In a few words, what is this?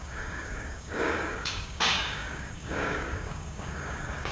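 breathing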